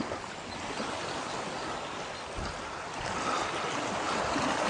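Sea waves washing against a rocky shore, a steady rush that swells about three seconds in.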